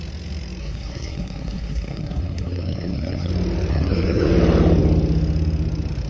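A car passing close by, its engine and tyre noise swelling to a peak about four to five seconds in and then fading, over a steady low rumble.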